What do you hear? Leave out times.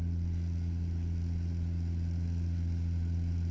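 Steady drone of a turboprop airliner's propellers and engines heard inside the cabin on descent: a deep, even hum with a few steady tones above it and a rushing hiss.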